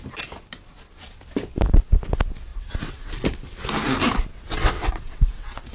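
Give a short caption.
Handling noise: irregular clicks, knocks and rustling from the phone being moved about a Numatic vacuum cleaner and a hand touching its plastic body. The vacuum's motor is not running.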